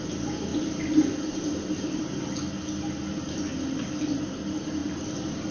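Water running steadily from a bathroom tap and splashing over a rotary electric shaver's open head held under the stream in a ceramic sink, as the shaver head is rinsed clean.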